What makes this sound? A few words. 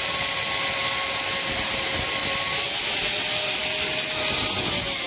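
angle grinder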